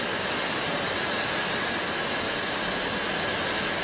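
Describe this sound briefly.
Steady rushing of water and machine noise from an industrial cook, quench and chill system for pasta, with water pouring through its stainless-steel mesh baskets.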